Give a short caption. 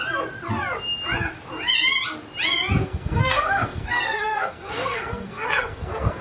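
Newborn Barbado da Terceira puppy, four days old, crying in repeated high squeals that rise and fall while it is handled for early neurological stimulation.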